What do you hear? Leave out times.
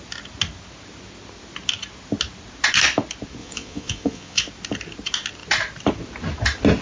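Scattered small clicks and taps of a screwdriver and a plastic wiring connector block being handled.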